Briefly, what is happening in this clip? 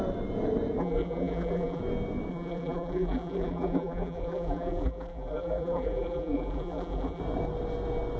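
CSR-built electric multiple unit running at speed, heard from inside the car: a steady rumble of wheels on the rails with the whine of the electric traction equipment, which drifts slowly up and down in pitch, under passenger chatter.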